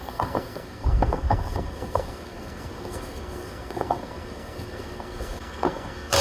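Hands handling a plastic portable marine fuel tank, wiping the top with a paper towel and screwing the fill cap back on: a few light clicks and a low knock early, quiet rubbing, then two loud brief scuffs near the end.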